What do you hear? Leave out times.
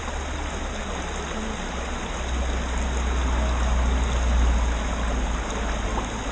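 Shallow mountain stream running over a stony bed: a steady wash of flowing water, with a low rumble underneath.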